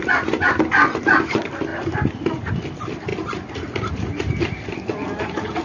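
Free-range hens clucking in a quick run of short calls, about three a second, that soften after the first second and a half, with light taps of beaks pecking feed from a plastic bowl.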